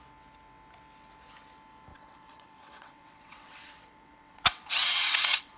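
Minolta F10BF compact film camera firing: a sharp shutter click, then its built-in motor whirring for under a second as it winds the film on to the next frame. A couple of small clicks follow.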